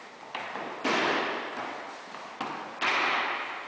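Thuds of aikido partners being thrown and taking breakfalls onto foam mats, two loud impacts about two seconds apart, each just after a lighter one. Each impact rings on briefly in a large, echoing gym hall.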